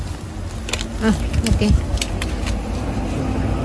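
Steady low outdoor rumble with a few sharp clicks and brief snatches of a voice around the middle.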